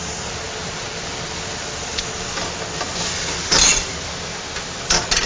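Ground meat and garlic sizzling in a hot wok, with metal tongs scraping and clinking against the pan as they stir; the loudest clank comes about three and a half seconds in, and a few lighter knocks follow near the end.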